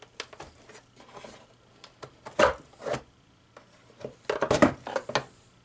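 Screwdriver prying at the plastic latch tabs of a Bissell PowerGlide Pet upright vacuum's bottom plate: scattered clicks and scrapes of plastic, with sharper snaps about two and a half and three seconds in and a busy clatter around five seconds as the plate is worked loose.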